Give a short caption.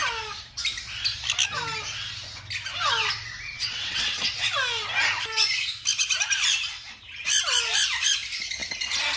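Baby sun conures squawking over and over while being syringe-fed, a steady run of short, harsh calls that each drop quickly in pitch: the food-begging calls of hand-fed parrot chicks.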